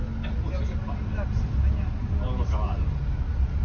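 Double-decker bus running in traffic, heard from inside the upper deck as a steady low rumble, with faint voices of people talking.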